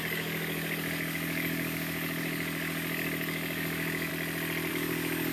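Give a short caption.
Newly installed inboard engine in a sailboat running steadily.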